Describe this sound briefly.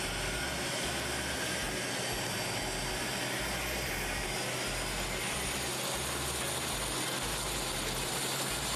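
Turbine helicopter running steadily, its engine and rotor making a dense, even noise with a thin high whine from the turbine.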